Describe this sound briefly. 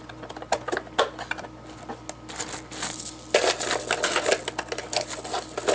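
Small biological filter media pieces clattering and rattling against the plastic media basket of an AquaClear hang-on-back aquarium filter as they are dropped in by hand.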